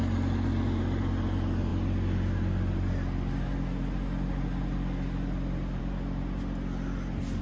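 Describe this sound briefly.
A steady low-pitched hum from machinery, with a few faint knocks and handling sounds.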